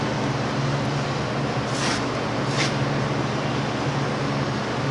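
Steady mechanical drone with a low hum, with two light clicks about a second apart near the middle.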